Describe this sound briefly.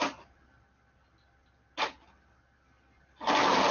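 Two sharp clicks.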